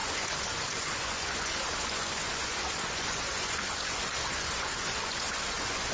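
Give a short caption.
Steady rain falling on glazed earthenware onggi crocks and their lids, a constant hiss with many separate drops ticking sharply on the pottery.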